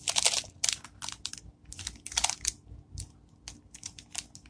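Irregular crinkling and light clicking of a small glitter packet being handled and emptied into a plastic bottle, with a faint steady hum underneath.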